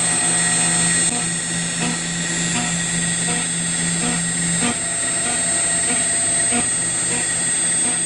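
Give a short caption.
CNC router spindle running at high speed (about 7,200 RPM) while a 7/64 in end mill cuts grid grooves into an aluminum plate, a steady high whine with cutting noise.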